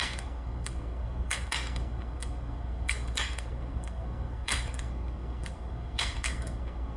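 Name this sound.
air pistol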